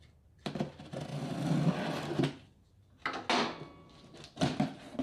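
Knife slitting the packing tape along the top of a cardboard box, a steady rasping cut lasting about two seconds. Then two short, sharp rips of tape and cardboard as the box is opened.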